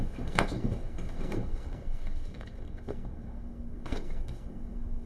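A paper postcard being handled, with soft rustling and a few light clicks and flicks of the card. A faint steady low hum comes in about halfway through.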